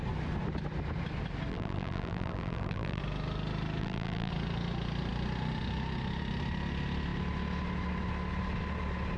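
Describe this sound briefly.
Rental go-kart's small petrol engine running at speed, its note climbing as the kart accelerates down the straights and dropping back into the corners, several times over. Underneath runs a steady low rumble.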